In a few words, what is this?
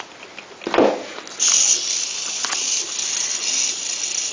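servo motor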